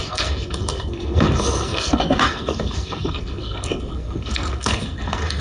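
Close-miked chewing and mouth sounds of two people eating, with scattered sharp clicks, the loudest a little under two and a half seconds in.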